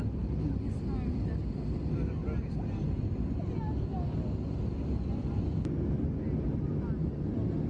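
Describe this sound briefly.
Steady, loud cabin noise of a jet airliner in flight, a deep even rumble of engines and airflow heard from a window seat.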